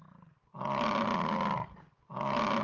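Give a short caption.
Bison bellowing.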